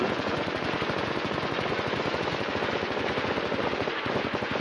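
Sustained automatic gunfire from a machine gun: a rapid, even stream of shots that keeps going without a break.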